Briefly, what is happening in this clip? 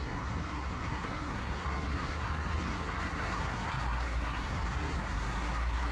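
Inside a city bus while it is driving: the steady rumble of the engine mixed with road noise.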